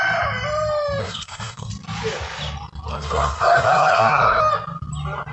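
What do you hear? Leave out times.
Chickens calling in three bouts of clucking and crowing.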